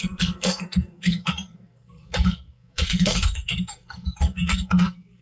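Typing on a computer keyboard: a run of keystrokes, a pause around the two-second mark, then a denser run of keystrokes that stops shortly before the end.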